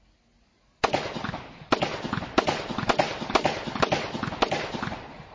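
A 30 bore (7.62×25 mm Tokarev) pistol fired seven times in single shots, starting about a second in, at roughly half-second to one-second intervals. Each shot echoes, and the echo fades away after the last.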